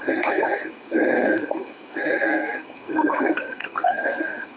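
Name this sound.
water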